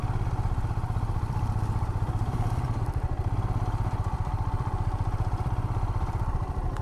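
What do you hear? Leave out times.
Motorcycle running while being ridden at low speed, heard as a steady engine and road rumble.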